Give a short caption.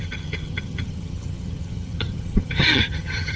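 A man panting and gasping heavily, with scattered clicks and a steady low hum underneath.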